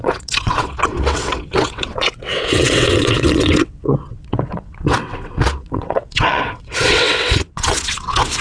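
Close-miked eating: crisp, crunchy chewing of crunchy vegetables, many sharp crunches in a row, with a longer noisy stretch about two to three seconds in.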